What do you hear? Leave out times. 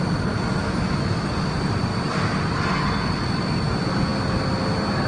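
CNC milling machine cutting a bronze wear plate under flood coolant: a steady machine noise with a constant high whine running through it.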